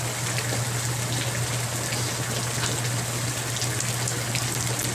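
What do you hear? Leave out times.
Steady rain falling, a dense hiss with fine pattering of drops.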